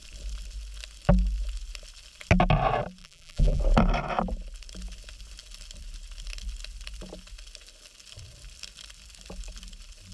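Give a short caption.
Underwater water noise picked up by a speargun-mounted action camera: a constant low rumble of moving water and bubbling, with irregular knocks and clicks from the speargun and spear shaft being handled.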